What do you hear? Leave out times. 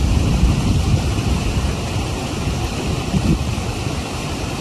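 Steady rush of water spilling over the stone edge of a small man-made pond.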